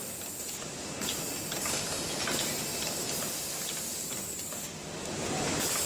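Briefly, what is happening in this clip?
Pneumatic pick-and-place arm of a cutting-wheel sorting machine at work.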